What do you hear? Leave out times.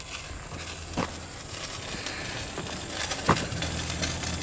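Open flames burning on top of a car engine, crackling with scattered sharp pops.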